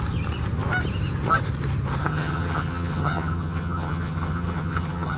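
Geese honking: several short, separate honks a second or two apart, over a steady low rumble.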